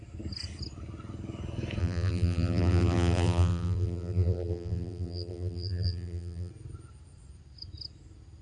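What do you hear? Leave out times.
Crackling and rustling of dry leaf litter as a baby monkey scrambles through it.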